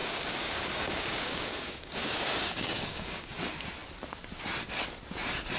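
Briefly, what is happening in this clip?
A steady even hiss.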